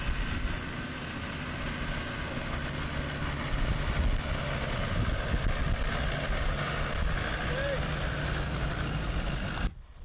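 Land Rover Defender's engine running steadily at low revs as the vehicle crawls slowly over rough, sloping grass.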